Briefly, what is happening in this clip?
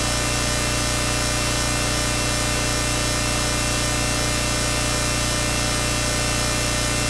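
Steady electrical mains hum with a buzz of many overtones and nothing else over it, the empty sound of a silent home-movie film playing through a projector's audio chain.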